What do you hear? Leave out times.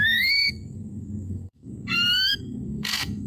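Ashy drongo singing in short separate phrases: sharp harsh notes mixed with rising whistled upslurs.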